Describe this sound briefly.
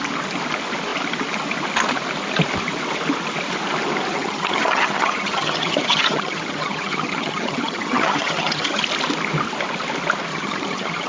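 A small creek running steadily over rock, with a few light knocks early on and several short splashes as hands dip into the water.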